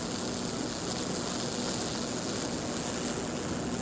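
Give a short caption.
High-voltage current from a neon sign transformer arcing through baking-soda-soaked wood between two nails, sizzling and crackling steadily as it burns Lichtenberg figures into the board. There is a steady hum underneath.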